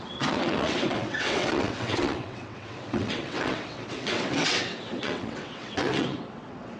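Irregular clunks and knocks of the old pickup's cab door and cab being handled, about nine over the stretch, the loudest a pair a little over one and a half seconds in.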